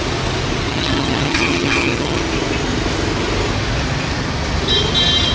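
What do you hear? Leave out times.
Steady distant jet-engine rumble from an Airbus A320 taxiing at idle thrust.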